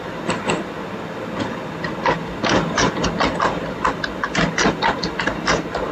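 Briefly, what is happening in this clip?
Computer keyboard keystrokes typing a short phrase.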